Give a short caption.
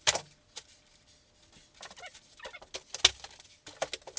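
Drywall being torn off wall studs by hand: irregular cracking, snapping and crumbling of the board, with heavier thumps now and then as pieces are pulled free and dropped.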